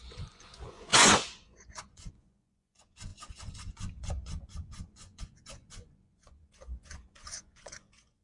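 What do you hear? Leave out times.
Short bursts of blown air clearing dust from a laptop's internals.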